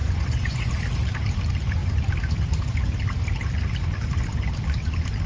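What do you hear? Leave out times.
Pond waterfall: water splashing and trickling steadily into a pond.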